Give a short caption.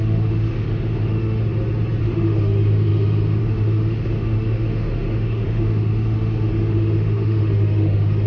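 John Deere 6150R tractor engine running steadily under full load, driving a Kongskilde 1260 trailed forage harvester as it chops grass, heard from inside the tractor cab. A steady deep drone with a constant hum over it.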